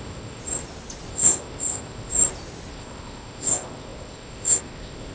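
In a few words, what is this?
bird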